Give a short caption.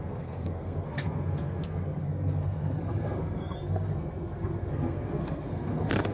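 A boat's engine running steadily with a low hum, under wind and water noise, with a few short clicks and knocks.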